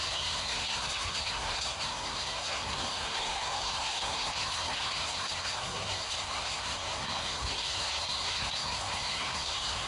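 Flat paintbrush scratching and swishing over rough, heavy watercolour paper as it lays down a wet wash: a faint, continuous papery hiss with fine crackle from the bristles dragging on the paper's tooth.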